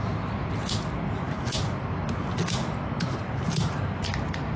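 Kitchen scissors snipping through kimchi in a bowl: a crisp snip about once a second, four main cuts with a few lighter ones near the end.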